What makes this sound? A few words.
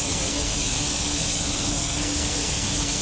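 spray gun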